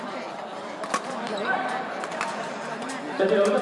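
Badminton racket hits on a shuttlecock during a rally, two sharp strikes a little over a second apart, echoing in a large sports hall over background voices.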